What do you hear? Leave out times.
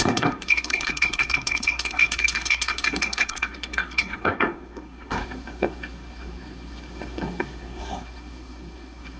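A kitchen knife tapping and cutting through a slice of bread on a wooden cutting board.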